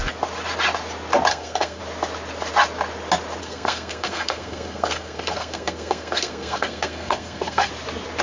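Soft, irregular taps and scrapes of a plastic dough scraper cutting risen yeast dough against a floured wooden board, with the dough being pulled apart and set down by hand.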